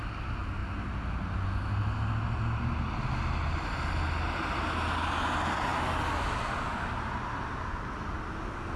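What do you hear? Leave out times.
Busy road traffic: a continuous wash of cars and trucks going by, swelling each time a vehicle passes close.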